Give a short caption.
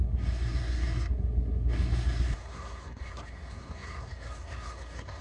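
A hand ice auger is cranked against lake ice, its blades scraping without biting because its starter point has broken off.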